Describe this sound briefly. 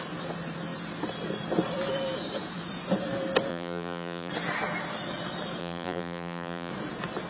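Insects, crickets or similar, chirping steadily in a high band, with scattered light clicks and knocks.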